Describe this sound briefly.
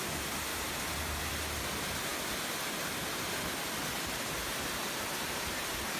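Heavy rain falling and floodwater rushing along a flooded street: a steady, even hiss.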